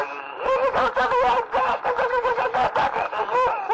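A voice over a CB radio's speaker making wavering, wordless vocal noises that rise and fall in pitch, after a brief steady tone at the very start.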